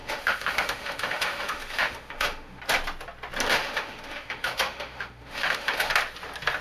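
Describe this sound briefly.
Stiga Stanley Cup table hockey game in play.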